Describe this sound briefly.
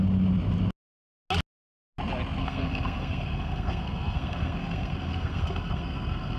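Motorboat engine running with a steady low hum.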